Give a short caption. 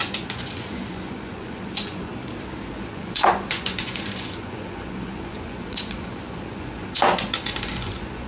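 Lego Technic rubber-band pistol firing its Lego-piece bullets one at a time.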